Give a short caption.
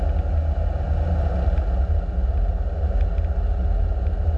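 Light-sport aircraft's engine and propeller running, with wind noise inside the cabin on approach and landing.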